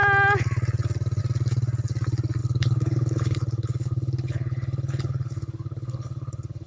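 Motorcycle engine running steadily, a little quieter about five and a half seconds in. A voice is heard briefly at the very start.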